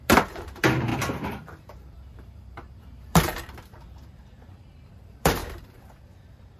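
Objects thrown into a spinning Harbor Breeze ceiling fan, struck by its blades with sharp smacks, four times. After the second hit, debris clatters for about a second.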